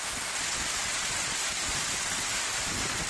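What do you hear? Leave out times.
Hail and rain falling steadily on the ground in a storm, an even hiss of pattering, with gusty wind buffeting the microphone that comes and goes.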